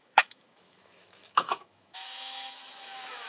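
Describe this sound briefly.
A few sharp knocks.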